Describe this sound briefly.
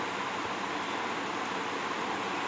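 Steady, even background noise, a hiss and rumble with no distinct events.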